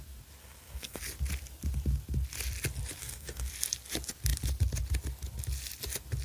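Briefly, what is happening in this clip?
Strawberry-milk foam slime being pressed and kneaded with fingers in a plastic tub, giving a dense, irregular crackling of small clicks.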